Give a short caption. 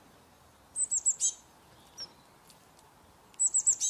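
Small songbirds chirping.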